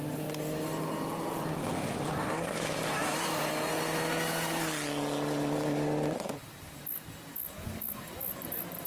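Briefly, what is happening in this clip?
Turbocharged rally car engine revving hard as the car accelerates along a gravel road, its note rising in pitch.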